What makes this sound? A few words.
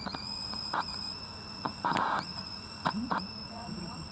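sound effect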